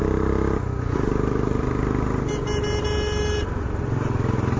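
Royal Enfield Bullet motorcycle's single-cylinder engine running under way, with a vehicle horn sounding once for about a second midway.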